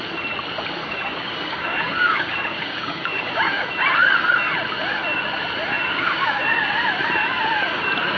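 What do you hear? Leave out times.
The electric motor and geartrain of an RGT RC rock crawler whine, the pitch rising and falling with the throttle, as it drives through a shallow rocky stream over the steady rush of running water.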